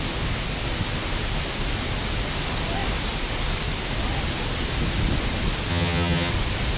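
Steady rushing roar of a waterfall's falling water.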